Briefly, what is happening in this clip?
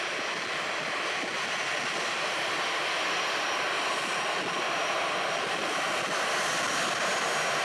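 Boeing 737-800 twin CFM56-7B turbofan engines running at taxi power as the jet taxis by.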